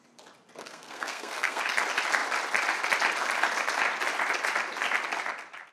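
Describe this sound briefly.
Audience applauding.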